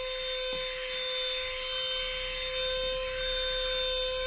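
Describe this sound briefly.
Handheld portable vacuum cleaner running at full speed with a steady, high motor whine and rushing air, its brush nozzle rubbing over car floor carpet.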